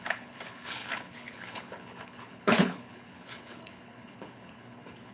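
Small clicks, taps and rustling from a new tube of titanium white oil paint being handled and taken out of its box, with one louder knock about two and a half seconds in, over a faint steady hum.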